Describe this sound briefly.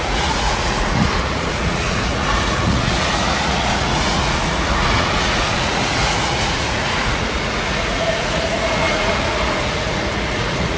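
Steady rushing of wind and rain on the microphone, mixed with the jet engines of a TAP Air Portugal Airbus A320-family airliner touching down and rolling out on a wet runway.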